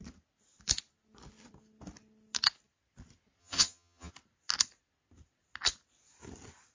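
Counters set one at a time into the round hollows of a wooden twenty-frame tray: about six sharp clicks, roughly a second apart, with a few fainter taps between them.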